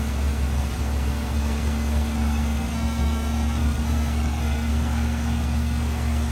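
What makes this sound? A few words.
car engine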